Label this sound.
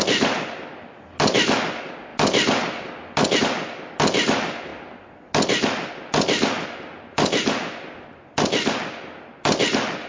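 rifle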